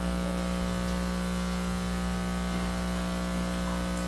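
Steady electrical mains hum: a low buzz with many even overtones that holds unchanged throughout.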